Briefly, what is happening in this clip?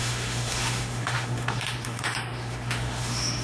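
A crisp crepe handled and folded in plastic-gloved hands.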